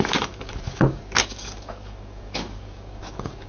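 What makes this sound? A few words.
card pack wrapper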